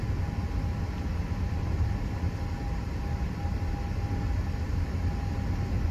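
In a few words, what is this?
car interior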